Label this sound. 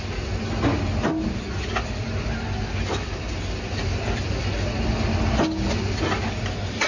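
machine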